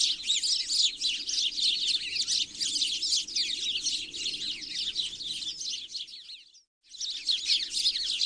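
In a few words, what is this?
birds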